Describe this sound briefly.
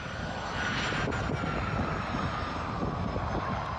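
Business jet's rear-mounted turbofans whining as it passes along the runway.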